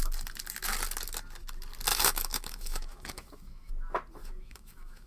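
Hands tearing open a foil trading-card pack wrapper, with ripping and crinkling of the foil, after a low thump at the start.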